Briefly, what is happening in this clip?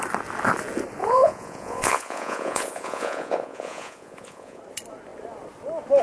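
Shotguns firing at clay targets on a trap line.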